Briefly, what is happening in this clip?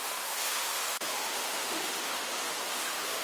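Heavy monsoon rain falling steadily, a dense even hiss.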